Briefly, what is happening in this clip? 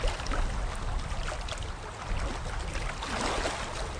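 Drawing tool rubbed over drawing paper in shading strokes: a soft, scratchy rubbing that comes and goes in irregular bouts.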